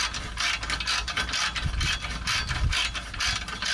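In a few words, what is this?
ratchet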